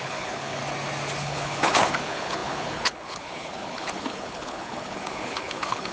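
Homemade lathe running with a steady mechanical hum, with a few sharp clicks and knocks, the loudest about two seconds in.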